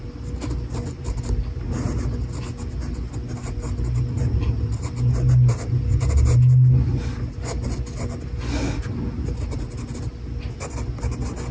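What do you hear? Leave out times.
Faber-Castell Pitt Graphite Matt HB pencil scratching faintly over gray sketchbook paper in many short, repeated shading strokes.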